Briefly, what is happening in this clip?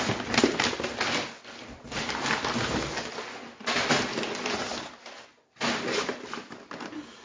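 Crumpled packing paper rustling and crinkling in a cardboard box as hands dig through it.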